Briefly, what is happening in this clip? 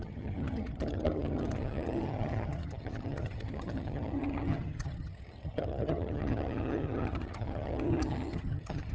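Rough trail noise from an e-mountain bike ridden over dirt and gravel, with wind on the camera microphone and frequent rattles and knocks from the bike.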